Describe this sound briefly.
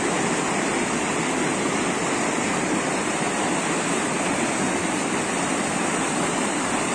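Fast-flowing river running over a shallow bed, a steady, even rush of water.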